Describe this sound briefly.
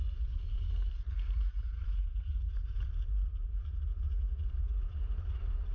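Steady, loud rumble of wind buffeting a wing-mounted camera's microphone and skate blades running over clear lake ice during a fast wing-skating run.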